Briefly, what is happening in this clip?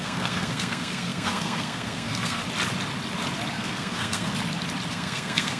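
Steady outdoor background noise beside open water: a low even rumble with many short scattered clicks.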